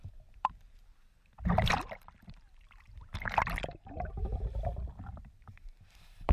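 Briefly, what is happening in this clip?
Water sloshing and gurgling around an underwater camera during a dive.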